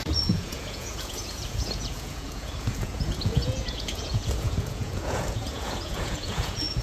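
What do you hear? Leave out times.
A knife sawing through the crust of a round loaf of bread on a wooden cutting board, with irregular small crunches and knocks.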